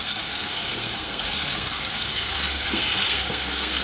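Hot mustard oil sizzling steadily around freshly added steamed amla (Indian gooseberry) segments and whole spices frying in a kadai.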